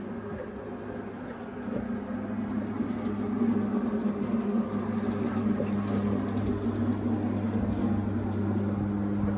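A steady low mechanical hum, like a running motor or engine, growing louder about one and a half seconds in and again about three and a half seconds in.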